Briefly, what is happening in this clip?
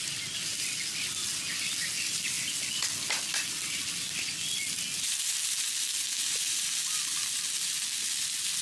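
Beef steaks sizzling on a stone slab heated over a wood fire, a steady frying hiss.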